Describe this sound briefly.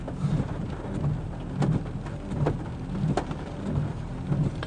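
Rain tapping on a car's roof and windshield, heard from inside the car as scattered sharp taps over a steady patter, with a low, pulsing rumble underneath.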